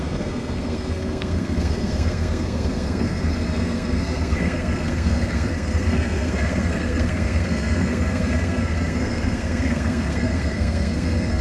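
Motorboat engine running steadily: a low drone under a wash of water and wind noise.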